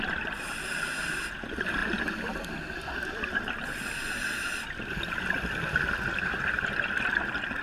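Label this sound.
scuba regulator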